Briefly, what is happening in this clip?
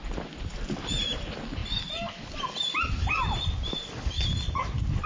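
Hunting dogs barking and yipping in a quick run of short, high calls, some rising or falling in pitch, while on the hogs. Under the calls is a low rumbling from the moving camera.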